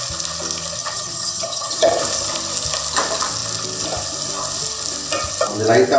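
Sliced onions sizzling in hot oil in a pot, stirred with a wooden spatula. The spatula scrapes and knocks against the pot a few times, with busier stirring near the end.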